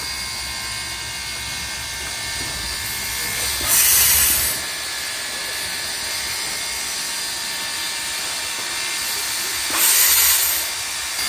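Steam locomotive releasing steam: two loud hissing bursts, each about a second long and some six seconds apart, over a steady lower hiss.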